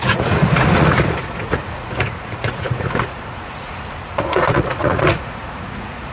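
Camping gear being handled in a pickup's bed: rustling and light knocks, then a quick run of sharp clicks and knocks about four and a half seconds in, the loudest part, as things are set down and fitted into place.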